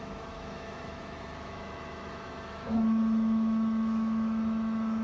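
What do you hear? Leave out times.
Hydraulic power unit of a vertical fiber clothes baler running with a steady, multi-toned hum.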